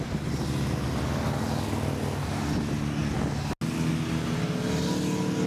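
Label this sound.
motorcycle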